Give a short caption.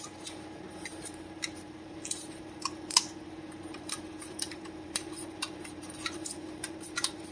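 Scattered small clicks and snaps from a freshly 3D-printed plastic part being handled and picked at by hand, over a faint steady hum.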